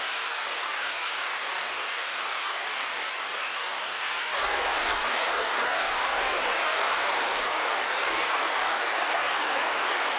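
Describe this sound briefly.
Shallow, stony mountain river running under a footbridge.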